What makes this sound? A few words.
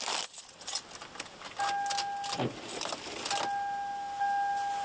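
car keys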